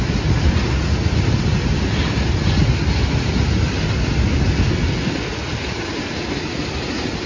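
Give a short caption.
Empty cane bins of a narrow-gauge Queensland sugarcane train rolling by with a steady low rumble.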